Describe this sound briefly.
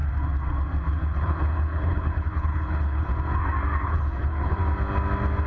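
Mazda MX-5 race car's four-cylinder engine running steadily at speed, heard from inside the cabin as a loud, low drone mixed with road noise.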